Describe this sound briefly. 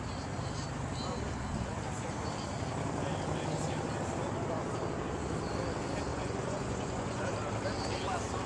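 An engine running steadily with a low, even hum, under scattered chatter from people nearby.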